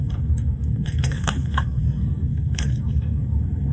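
Tarot cards being handled and laid down: irregular light clicks and taps, a few a second, over a steady low hum.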